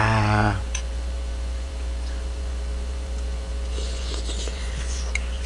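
Steady low electrical mains hum, with faint sounds of eating about three and a half seconds in: rustling, a light utensil click and chewing.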